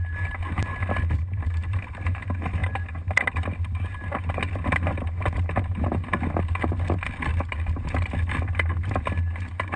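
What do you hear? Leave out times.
Wind buffeting the microphone of a camera mounted on a hang glider as it lands and is run and walked across grass: a steady low rumble broken by frequent knocks and rattles from the glider's frame.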